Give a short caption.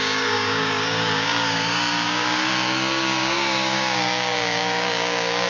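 Pulling truck's engine, a modified Ford pickup's, running at full throttle while it drags a weight-transfer sled.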